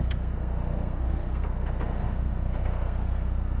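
A Mercedes-Benz GLS liftgate latch clicks open as the handle is pulled, then the liftgate rises with a steady mechanical hum. A constant low rumble runs underneath.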